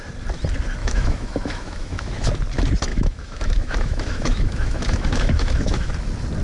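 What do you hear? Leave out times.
Mountain bike riding fast down a rough dirt trail: wind rushing over the microphone with the tyres rumbling on the ground.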